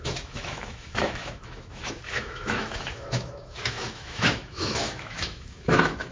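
Footsteps on a wet, stony, muddy cave floor, uneven steps roughly two a second, the loudest about six seconds in.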